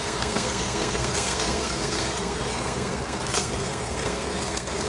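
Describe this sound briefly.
Chicken pieces frying in a stainless steel pan, sizzling steadily, with a few sharp pops or knocks.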